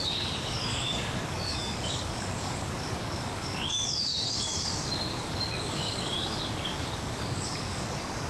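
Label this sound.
songbird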